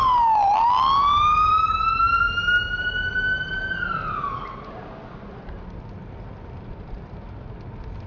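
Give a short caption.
Police car siren sounding loud and close.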